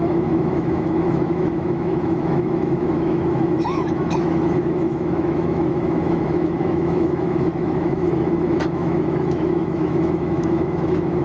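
Steady cabin noise of a Boeing 737-800 in flight, heard from a window seat: the constant drone of its CFM56-7B turbofan engines and the airflow over the fuselage.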